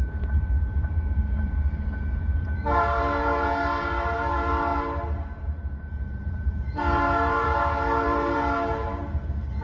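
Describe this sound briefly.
The multi-chime air horn of a GE AC44i diesel-electric freight locomotive sounds the level-crossing signal: long, long, short, long. After it, the locomotives' diesel engines and the rolling grain wagons rumble heavily as the train passes.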